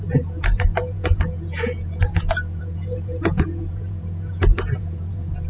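Irregular keystrokes on a computer keyboard, some in quick pairs, the loudest about four and a half seconds in, over a steady low hum.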